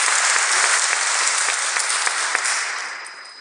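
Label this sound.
applause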